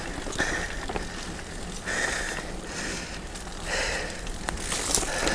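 Mountain bike rolling fast over a dirt singletrack: steady tyre and trail noise with scattered short knocks and rattles from the bike, and wind on the microphone.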